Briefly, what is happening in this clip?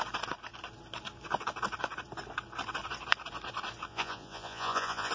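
Coarse 60-grit sandpaper rubbed by hand over the edges of a small wooden piece, a rapid, irregular scratching made of many short strokes, rounding off the sharp corners.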